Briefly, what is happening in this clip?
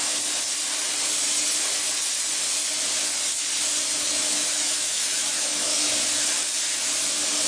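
Compressed-air paint spray gun hissing steadily as paint is sprayed onto a car body.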